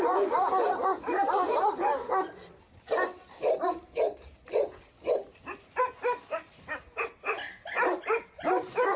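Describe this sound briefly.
Several large guard dogs, Central Asian Shepherds (Alabai) and a Tibetan mastiff, barking hard and overlapping at a person by their kennel fence.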